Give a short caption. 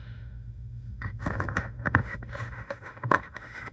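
Handling noise as a 3D-printed plastic cockpit section is picked up and carried.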